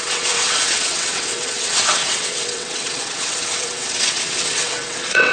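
Wet squishing of a gloved hand kneading chicken pieces in thick green marinade paste in a glass bowl. Near the end come a few sharp, ringing glass clinks as the bowl is handled and covered.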